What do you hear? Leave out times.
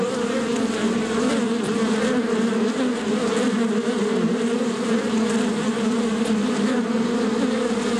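Many honey bees buzzing together at a wild comb: a steady, even drone at one constant pitch, without a break.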